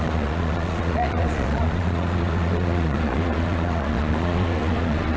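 Outdoor ambience: indistinct distant voices over a steady low hum.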